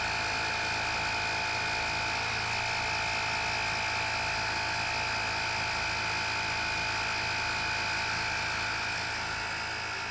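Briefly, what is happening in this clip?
12V portable tyre inflator compressor switching on and running steadily while pumping up a car tyre, a loud steady drone with a high whine on top.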